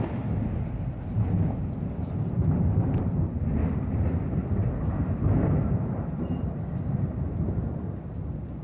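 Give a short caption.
Thunder.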